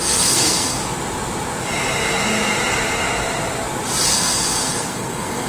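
A man breathing while holding a one-legged standing balance pose: two soft breaths, one just after the start and another about three and a half seconds in, over quiet room tone.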